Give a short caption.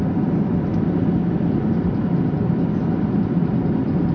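Steady in-flight cabin noise of a Boeing 737-800: an even rush of airflow and engine drone with a low, constant hum, unchanging throughout.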